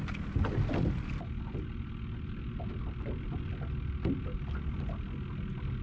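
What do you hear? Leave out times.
Steady low rumbling of wind on the microphone.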